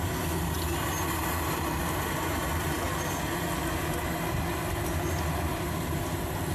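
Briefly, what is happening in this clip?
Hot oil sizzling steadily in a large kadai as strips of batter are dropped in by hand and deep-fried into fritters.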